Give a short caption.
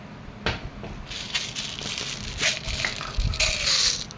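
Handling of an airsoft pistol magazine: a few sharp clicks of plastic and metal.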